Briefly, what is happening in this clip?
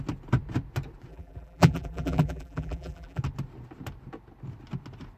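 Irregular plastic clicks, taps and light rattles of a 2010 Mercedes GL450's center-console trim piece being worked into its guides by hand.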